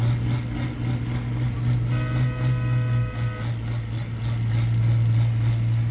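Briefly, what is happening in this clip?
Tractor engine running steadily, heard from inside the cab.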